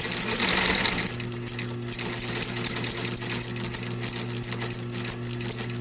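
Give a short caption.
Industrial sewing machine stitching, a rapid clatter of stitches over a steady motor hum.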